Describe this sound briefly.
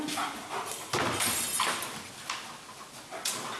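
Police narcotics-detection dog searching on a hard floor: irregular clicks and scuffs of its claws as it moves and scrabbles against a wooden board.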